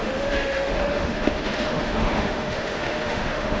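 Electric-assist bike drive motor whining at a steady pitch that creeps slightly higher, over the rumble and crunch of tyres rolling on a sandy dirt trail.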